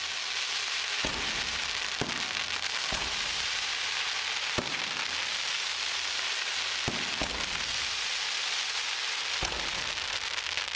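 Aerial fireworks display: a dense, continuous crackle of bursting shells, with about seven deeper bangs spaced one to two seconds apart as further shells go off.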